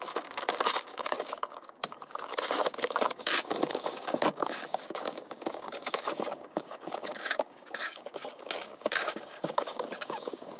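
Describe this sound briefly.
A key scraping and picking at packing tape on a cardboard shipping box: a dense run of quick scratches, rips and clicks. The footage is fast-forwarded, so the scraping comes out sped up.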